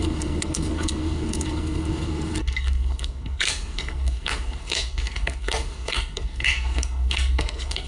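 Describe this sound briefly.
Hands squishing slime, with scattered crackling clicks as the foam-bead slime is pressed.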